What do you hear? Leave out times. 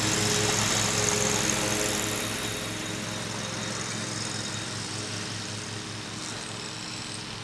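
A Bombardier Challenger business jet, built on the CRJ airframe, comes in to land with its two rear-mounted turbofans whining steadily.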